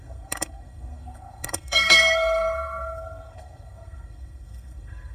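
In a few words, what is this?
metal clang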